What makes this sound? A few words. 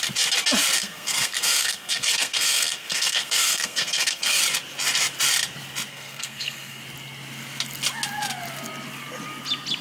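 trampoline net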